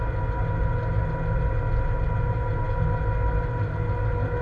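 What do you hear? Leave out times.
Cab noise of a ČD Cargo class 130 electric locomotive under way with a heavy freight train: a steady low rumble overlaid by a constant hum of several steady pitched tones.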